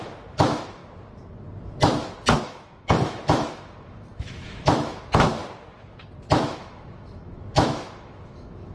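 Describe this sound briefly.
Pistol firing at a steady, unhurried pace: about twenty sharp shots, unevenly spaced and often two close together, each with a short ringing tail.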